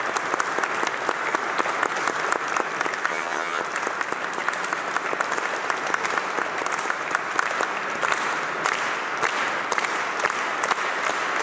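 Sustained applause from many people clapping at once, including the choir singers and their conductor, at a steady level throughout.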